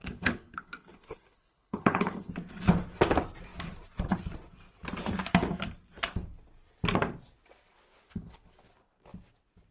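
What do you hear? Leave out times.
Plastic and metal parts of a garden water pump knocking, scraping and rattling as it is handled and taken apart on a wooden workbench.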